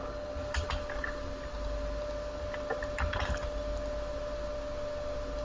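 A few computer keyboard and mouse clicks: a couple about a second in and a quick cluster about three seconds in, over a steady background hum.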